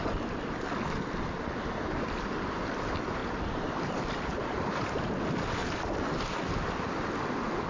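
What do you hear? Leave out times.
Rushing water of a small stream running high.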